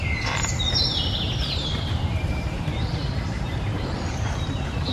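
Outdoor ambience: a steady low rumble with a few high, falling chirps in the first two seconds.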